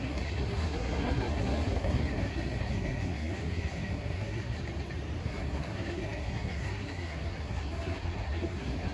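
Florida East Coast Railway freight train's cars (tank cars, gondolas and boxcars) rolling steadily past: a continuous rumble of steel wheels on the rails with a clickety-clack over the joints.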